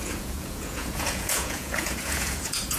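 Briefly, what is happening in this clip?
Potato chips being crunched and chewed close up, with irregular sharp crunches and rustling of the chip packet, over a low steady hum.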